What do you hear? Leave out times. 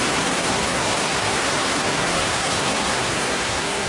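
A steady, even hiss like static, with no engine note to be made out.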